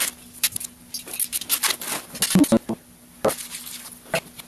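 Sped-up time-lapse audio of furniture assembly: quick, irregular clicks, clatters and rustles of small hardware and plastic bags being handled, over a faint steady hum.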